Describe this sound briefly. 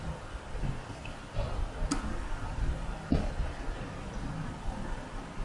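A few single, irregularly spaced clicks of a computer mouse and keyboard over quiet room tone.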